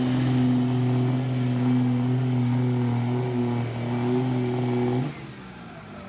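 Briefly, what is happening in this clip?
Dodge Ram pickup's Cummins straight-six diesel pulling a weight-transfer sled at full throttle.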